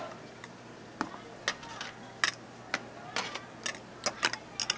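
Metal scissors and tongs clicking and scraping against a bowl as a bawan (Taiwanese meatball) is cut up and served. The sharp clicks come irregularly, about a dozen of them, over a faint steady background hum.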